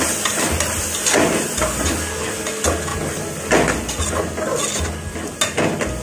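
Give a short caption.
Slotted metal spoon stirring and scraping fenugreek leaves and onion paste around an aluminium pressure cooker, clinking against the pot, with a few sharper knocks, over the sizzle of the frying greens.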